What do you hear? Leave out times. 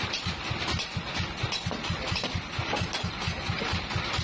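A sawmill's engine running at a slow, even idle.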